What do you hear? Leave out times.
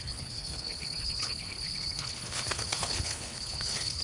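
Insects chirring steadily in one high-pitched, slightly pulsing drone. A few soft rustles and knocks from grass and gear.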